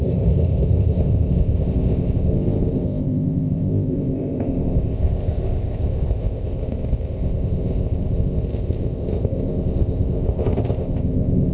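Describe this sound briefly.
Open-top sports car's engine heard from inside the cockpit, driven hard around a circuit: its pitch climbs under acceleration and falls back at each gear change, several times over.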